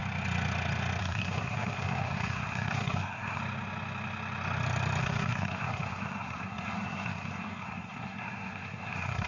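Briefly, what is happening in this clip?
Farm tractor's diesel engine running steadily while ploughing the field, its sound swelling and falling several times.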